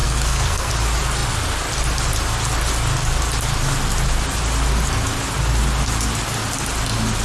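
Steady rain falling, with a low rumble underneath and scattered faint drop ticks.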